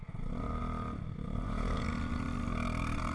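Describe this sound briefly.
Motorcycle engine running at low revs with a low, pulsing note.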